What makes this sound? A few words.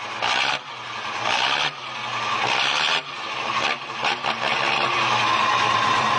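truck engine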